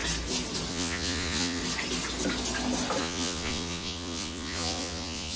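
Kitchen tap running steadily into a sink, an even hiss of water with a faint steady hum beneath it.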